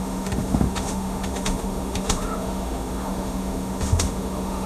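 Computer keyboard being typed on, with short irregular key clicks a few at a time, over a steady low hum.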